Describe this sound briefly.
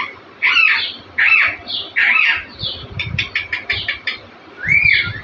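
Caged green parakeets calling: a steady run of short, sharp chirps and squawks.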